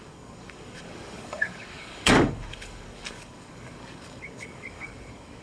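The trunk lid of a 1979 Camaro Z/28 is slammed shut about two seconds in: one loud thud with a short ring-out, after a small click. Faint, evenly repeated chirps come in near the end.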